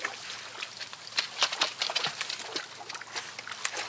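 Dry grass thatch rustling, with irregular light knocks and clicks against the wooden frame of a grass-brushed duck blind as it is handled from a boat.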